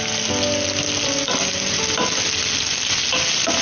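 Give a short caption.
Sliced onions, dry red chillies and curry leaves sizzling in hot oil in a non-stick kadai while a spatula stirs them, with irregular scrapes and taps of the spatula against the pan.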